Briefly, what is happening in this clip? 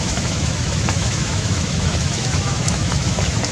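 Steady patter of rain with a low rumble under it, broken by a few sharp ticks like single drops.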